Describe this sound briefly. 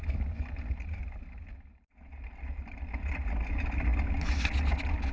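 Wind noise from riding, heavy and low, on the microphone of a bike-mounted action camera as a mountain bike rolls over a dirt road, with many small knocks and rattles from the bike over the bumps.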